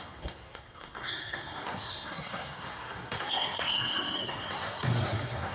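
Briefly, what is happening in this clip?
Table tennis balls clicking again and again, at an irregular pace, off bats and tables in play.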